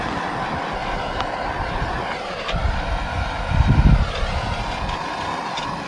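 A propane torch burning with a steady rushing noise while it heats the waterline pipe so a fitting can be pushed in. A low thump comes a little past halfway.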